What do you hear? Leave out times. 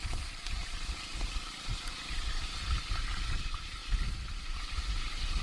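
Prawns and fish frying in oil in a cast-iron pot, a steady sizzle that starts suddenly as the first one goes into the hot oil. Wind buffets the microphone throughout with a low rumble.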